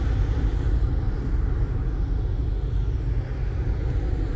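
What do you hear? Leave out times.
Wind buffeting the phone's microphone on an open ferry deck.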